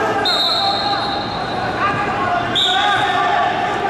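Voices shouting and echoing in a large sports hall. A long, high, steady whistle-like tone starts about half a second in. About three seconds in it gives way to a louder, sharper tone at the same pitch.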